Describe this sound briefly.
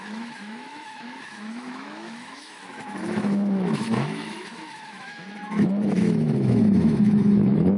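Tandem drift cars' engines revving up and down over and over as they slide sideways, with screeching tyres.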